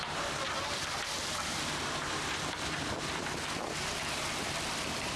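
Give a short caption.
Moving fishing boat's engine running steadily, with wind buffeting the microphone and the rush of water from the wake.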